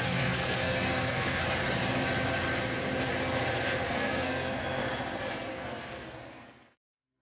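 Coaster commuter train's diesel locomotive running with a steady low engine drone and wheel-on-rail rumble as the train pulls away, fading out over the last two seconds.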